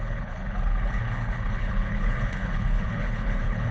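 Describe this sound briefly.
Speedcar engine heard from the onboard camera, running steadily with a dense mechanical sound.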